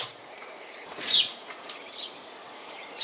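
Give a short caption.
Metal clinks and clatters from a Weber charcoal kettle grill as its cooking grate and steel lid are handled, set in place and lifted off.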